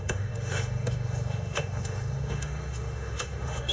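A big fish-cutting knife striking the fish and the wooden chopping block: four sharp knocks at uneven intervals, the loudest a little before halfway and near the end. Under them runs a steady low engine hum from a nearby vehicle.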